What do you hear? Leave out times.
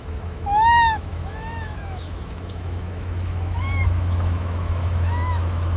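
Macaques giving short, arched coo calls, one after another, about eight in all, some in quick pairs. A steady high insect drone runs underneath.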